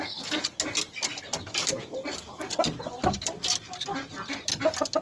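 Birkok chickens clucking in a wooden coop, over a run of short scuffs, knocks and feather rustles as a rooster is handled.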